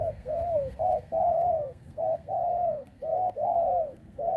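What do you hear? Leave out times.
Spotted dove cooing close by: a long run of short, downward-bending coos in quick succession.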